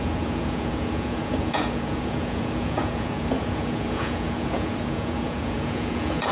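Metal spoon clinking against a glass jar and a plate while chili sauce is spooned onto a hot dog: a few light taps and two sharper clinks, one about one and a half seconds in and the loudest near the end, over a steady low hum.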